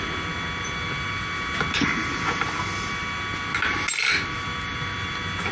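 Small steel open-end spanners clinking against metal: a few light clicks, then a louder cluster of ringing metal-on-metal clinks about four seconds in.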